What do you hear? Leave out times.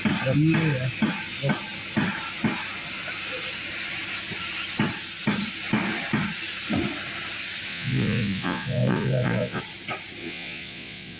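Irregular metal clicks and knocks as engine timing gears and tools are handled, over a steady hiss.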